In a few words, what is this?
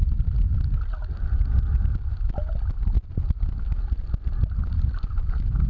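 underwater noise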